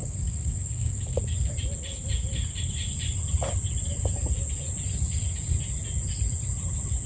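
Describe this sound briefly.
Open-field ambience: a steady, high-pitched insect trill runs throughout, with scattered short bird chirps and a low wind rumble.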